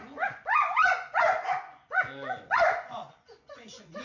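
Belgian Malinois barking in a quick run of short, sharp barks, about two or three a second, with a brief pause about two seconds in.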